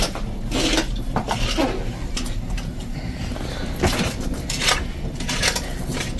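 A small wood fire crackling in a stone hearth: scattered soft clicks and rustles about once a second over a low steady rumble.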